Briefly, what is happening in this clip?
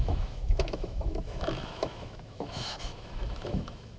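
Handling noise close to the microphone: clothing brushing over it and scattered small knocks and clicks as a crappie is taken out of a landing net and the hook is re-baited, over a steady low rumble of wind on the microphone.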